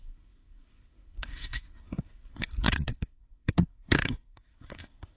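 Handling noise from a wide-angle camera being moved about: a run of loud rubbing and knocking bumps on the microphone, several of them over about four seconds, starting about one and a half seconds in.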